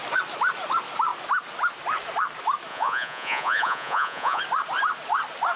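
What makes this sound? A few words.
animal call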